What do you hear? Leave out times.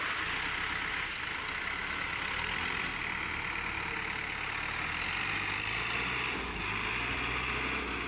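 JCB 3D backhoe loader's diesel engine running, its revs rising and falling several times as it works and drives.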